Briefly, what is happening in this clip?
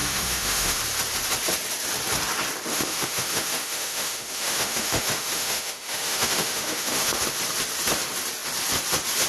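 Thin plastic bag crinkling and rustling in quick, irregular crackles as gloved hands shake and squeeze powder-coated greens inside it.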